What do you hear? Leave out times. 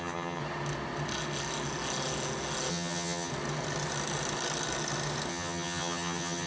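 Wood lathe spinning a red eucalyptus handle blank while a hand-held turning chisel cuts it: a steady scraping hiss of shavings being peeled off over the lathe's motor hum. The cutting sound drops out briefly a few times as the tool comes off the wood.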